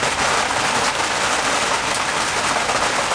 thunderstorm, heavy rain hits the tarp
the city, the country & me: june 28, 2011
Workum, The Netherlands, 28 June 2011, 21:54